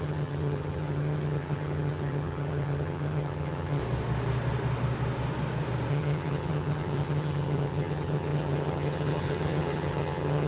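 Steady low-pitched engine drone with a fast pulsing beat underneath, holding a constant speed.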